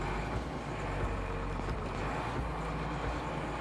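A vehicle's engine running steadily, with a low hum and a wash of noise over it.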